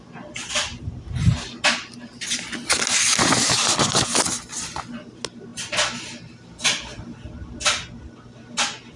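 A paperback book's page being turned: a papery rustle about three seconds in, lasting over a second, with short soft rustles of handling roughly once a second around it.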